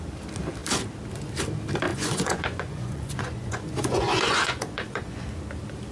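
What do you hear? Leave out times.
Pink cloud slime mixed with instant snow being kneaded and stretched by hand: a run of irregular crackles, ticks and soft tearing sounds as the fluffy slime pulls apart.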